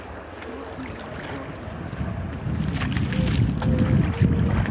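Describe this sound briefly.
Water sloshing around rescuers in drysuits wading chest-deep through an icy river.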